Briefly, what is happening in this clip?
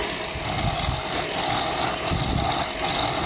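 Wood lathe running steadily while a hand-held chisel cuts a thin spindle, the cutting and scraping of the tool on the spinning wood coming and going in short, irregular spells.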